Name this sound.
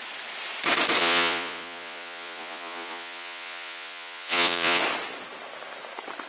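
firework cake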